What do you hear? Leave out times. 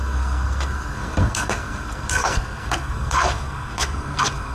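A metal spoon stirs and scrapes cooked wheat with tomato paste in a frying pan over a gas flame, the pan sizzling softly.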